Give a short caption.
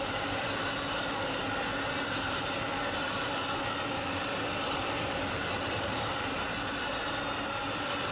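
Amtrak Auto Train's enclosed autorack cars rolling past at speed: a loud, steady rush of steel wheels on rail with constant whining tones over it.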